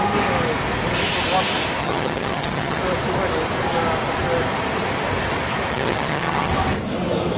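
Outdoor street ambience: indistinct voices of people talking over a steady rush of background noise. A short, sharp hiss comes about a second in.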